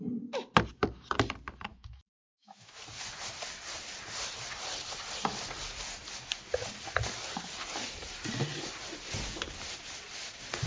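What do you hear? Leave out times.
A few knocks from handling a plastic baby doll.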